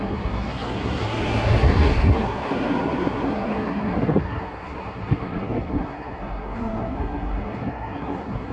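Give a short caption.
City street traffic: cars and buses passing on a busy road, swelling and fading as they go by, with wind buffeting the microphone at times.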